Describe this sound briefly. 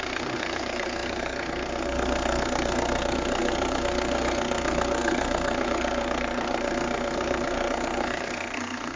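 Opel Astra G's 1.7 Isuzu turbodiesel idling steadily after a fresh start, the non-start fault (a bad solder joint feeding power to the injection pump controller) now fixed.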